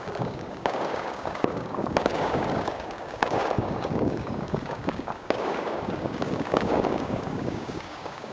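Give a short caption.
Aerial fireworks shells bursting over a continuous rumble of further bursts.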